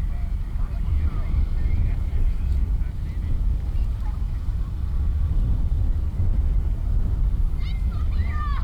Glenshire, York, UK - Motorcycle Wheelie World Championship 2018 ...
Motorcycle Wheelie World Championship 2018 ... Elvington ... 1 Kilometre Wheelie ... open lavalier mics clipped to a sandwich box ... blustery conditions ... positioned just back of the timing line finish ... all sorts of background noise ...
18 August 2018